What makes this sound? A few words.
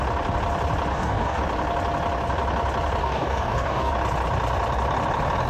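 diesel truck engine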